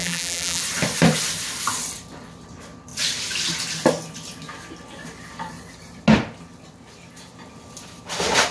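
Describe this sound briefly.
Kitchen tap running into a sink as fish fillets are rinsed.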